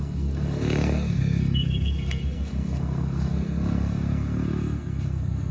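Off-road 4x4's engine revving under load with a constant low rumble, loudest from about a second in and dropping away shortly before the end.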